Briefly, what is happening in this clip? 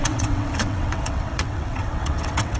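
Irregular small clicks and ticks of the screws being worked loose from the climate control panel in a Freightliner 122SD's dash, over a steady low rumble.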